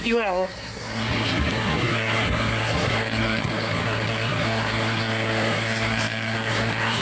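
Farm tractor's diesel engine running steadily under load as it pulls a puddling implement through a flooded paddy field, with a few light knocks.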